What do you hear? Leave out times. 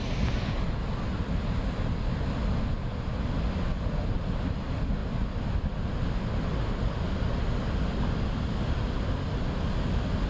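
Steady roar of Niagara Falls and its churning river, with wind buffeting the microphone in low gusty rumbles.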